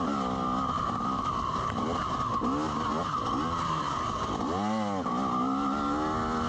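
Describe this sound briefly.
2020 TM EN300 dirt bike engine being ridden hard along a trail, revving up and dropping back over and over as the throttle is opened and closed.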